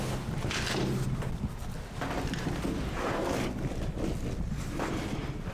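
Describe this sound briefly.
A person clambering through a narrow concrete opening: clothing and gear rustling and scraping against concrete and rusty iron, with irregular knocks and bumps, the camera rubbing close by.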